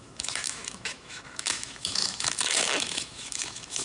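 Trading card pack wrapper being torn open and crinkled by hand: a quick run of sharp rustles and tearing that starts about half a second in and is loudest near the three-second mark.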